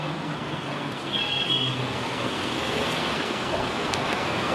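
Steady city street traffic noise, with faint voices at times.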